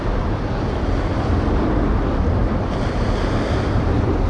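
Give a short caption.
Wind rushing and buffeting the microphone, an even noisy rush that swells and eases.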